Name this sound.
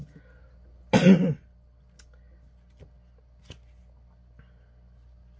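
cough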